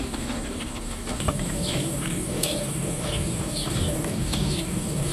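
Outdoor yard ambience: birds chirping in short, irregular calls over a steady high insect drone and a low background rumble.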